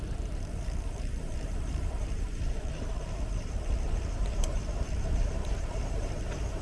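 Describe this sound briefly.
Steady low rumble of wind on the microphone and tyres rolling as a bicycle rides along a paved path.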